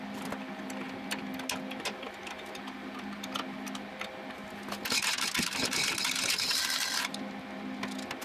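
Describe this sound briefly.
A hand ratchet clicks in quick runs as the bolts of an engine mount are tightened, over a steady low hum.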